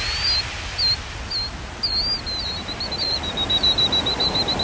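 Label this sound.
waves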